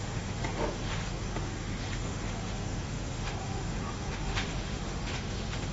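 Outdoor ambience: a steady low hum with scattered brief chirps and clicks, about one a second.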